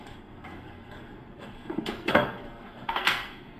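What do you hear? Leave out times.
Kitchen handling noises: a few light knocks.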